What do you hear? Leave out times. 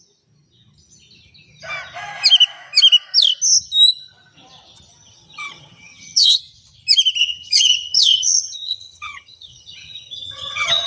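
Oriental magpie-robin singing.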